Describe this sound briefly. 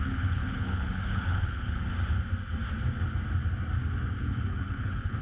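Wind buffeting the camera microphone at high speed on a long zip wire, with the trolley's pulleys running along the steel cable.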